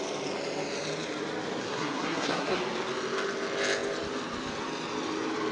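A pack of Pro Late Model stock cars running at racing speed on a short oval, several V8 engines overlapping in steady, sustained engine notes.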